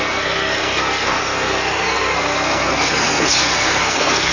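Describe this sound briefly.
A 13-horsepower high-pressure sewer jetter running steadily under load while its rotating grenade nozzle blasts water through a clogged drain line, the engine's drone mixed with the hiss and spatter of the jet.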